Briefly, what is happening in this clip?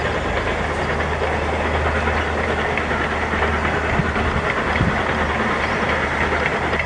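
Passenger train running past at a distance: a steady rumble of wheels and running gear with a low hum underneath.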